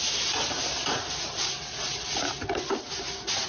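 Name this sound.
plastic packaging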